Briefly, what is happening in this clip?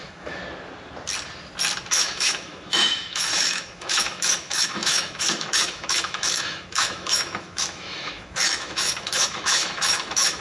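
Ratchet wrench clicking in quick runs as the aftercooler core's hold-down bolts are run down.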